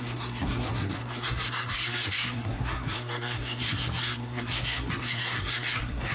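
Kitchen knife cutting raw chicken breast on a plastic cutting board: repeated scraping strokes as the blade draws through the meat and meets the board, with a steady low hum underneath.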